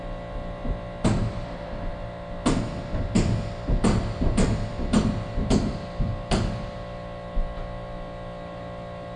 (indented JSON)
{
  "title": "New Taipei City Hall, Taiwan - Wood Construction",
  "date": "2015-09-19 19:13:00",
  "description": "Exhibition site construction",
  "latitude": "25.01",
  "longitude": "121.47",
  "altitude": "22",
  "timezone": "Asia/Taipei"
}